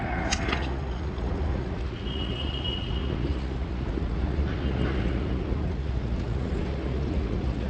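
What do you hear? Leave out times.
Wind buffeting the microphone of a camera on a moving bicycle, a steady low rumble of wind and road noise.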